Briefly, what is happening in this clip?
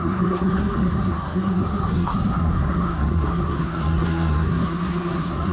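Electric scooter's motor humming steadily while riding, its pitch drifting up and down a little with speed, over wind buffeting the microphone and a low rumble of tyres on the road.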